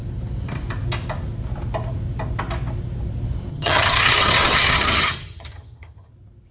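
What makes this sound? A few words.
impact wrench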